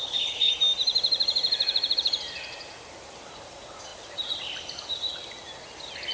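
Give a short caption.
Several songbirds singing in a dawn chorus.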